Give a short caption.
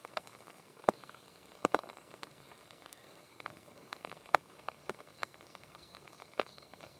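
Scattered sharp ticks at irregular intervals, some in quick pairs.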